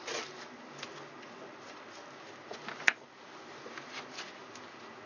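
Scattered light clicks and brief rustles of handling at a desk, with one sharper click about three seconds in.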